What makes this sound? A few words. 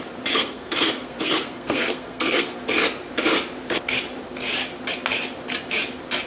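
wire brush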